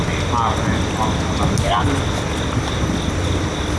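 A horse cantering on turf, its hoofbeats faint, with a few short vocal calls in the first two seconds over a steady high-pitched whine.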